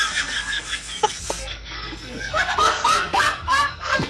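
A person laughing: a run of short, high-pitched laughs that comes quicker in the second half.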